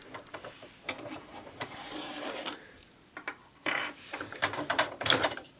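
Plastic toy parts being handled: small clicks and rattles, a short rubbing scrape, then a few sharper, louder clacks as tire pieces are worked on and off the wheels of a plastic toy car.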